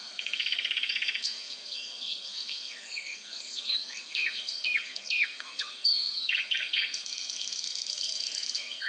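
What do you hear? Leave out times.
Birds chirping and calling: many short high chirps, quick down-slurred notes and fast trills that overlap one another, with a few brief buzzy notes.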